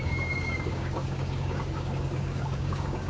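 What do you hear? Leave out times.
A steady hiss over a low hum.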